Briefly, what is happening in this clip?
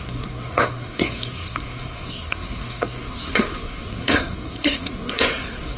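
A cooking utensil knocking and scraping against the pan as chicken wings are stirred into a thick sauce. About a dozen sharp knocks come at uneven intervals, some with a short ring.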